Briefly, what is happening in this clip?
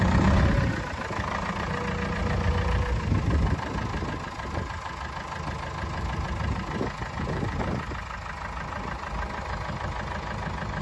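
Case 1394 tractor's four-cylinder diesel engine running.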